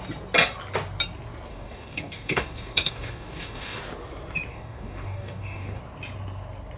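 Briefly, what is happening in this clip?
A fork clinking on a plate.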